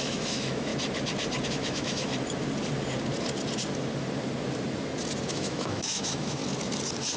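A chopstick poking and twisting into the crisp shells of baked choux puffs, a run of fine scratchy crackles, a short pause, then a second run. A sharp click about five and a half seconds in.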